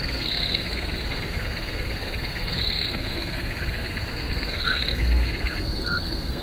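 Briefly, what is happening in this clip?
Chorus of insects.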